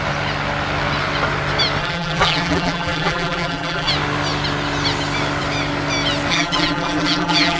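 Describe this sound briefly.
Small engine of a minitrike (motorised hang-glider trike) flying overhead: a steady propeller drone that grows louder as the trike comes closer.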